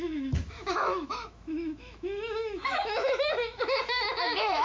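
Two girls laughing in bursts, the laughter rising and quickening in the second half, with a dull thump about half a second in.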